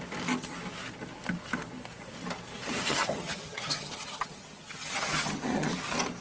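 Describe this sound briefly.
Bundled control-panel wires and crimp terminals being grabbed and wiggled by hand to feel for a loose connection: irregular rustling with light clicks and rattles.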